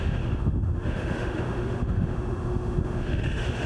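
Wind buffeting the microphone: an uneven low rumble of gusts. A thin steady tone runs underneath and stops about three and a half seconds in.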